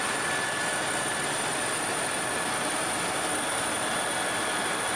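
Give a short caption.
Helicopter in fast forward flight heard from inside the cabin: a loud, steady rush of rotor and engine noise with constant high-pitched whines laid over it.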